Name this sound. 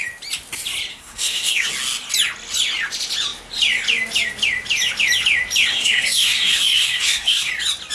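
myna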